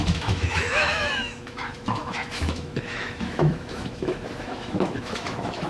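French Bulldog puppies panting and scuffling together on a tile floor, with scattered clicks and light knocks. About half a second in there is a short, wavering whine.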